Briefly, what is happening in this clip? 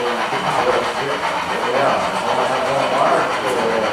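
American Flyer S-gauge model trains running on the layout: a steady whir of the locomotive motors with the rumble of wheels on the track, shifting slightly in pitch as the trains move.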